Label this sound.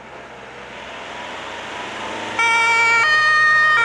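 siren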